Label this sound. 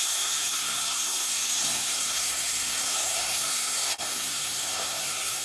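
power saw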